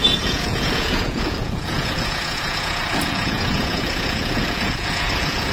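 JCB 3DX Plus backhoe loader's diesel engine running steadily as the machine climbs the loading ramps onto a flatbed trailer.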